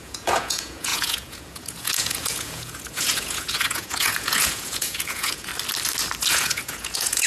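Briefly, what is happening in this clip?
Slime being stretched, pulled apart and squished by hand, giving irregular crackling, popping clicks and short tearing sounds.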